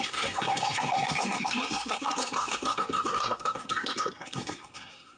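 Water poured from a plastic bottle into a stainless steel tumbler, a fast uneven gurgle that dies away about four and a half seconds in.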